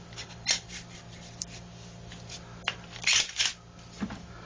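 Glock 17 pistol being handled as its slide goes back on after reassembly: a sharp metallic click about a second in, a small click, then two quick metallic clacks a little over three seconds in.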